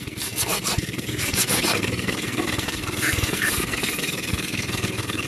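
Hacksaw scraping on a white PVC pipe, then the pipe being lifted and set down, giving irregular scrapes and light knocks.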